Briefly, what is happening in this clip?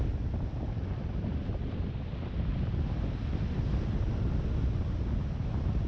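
Steady rush of airflow buffeting the camera microphone in gliding flight, a dense low rumble with no engine.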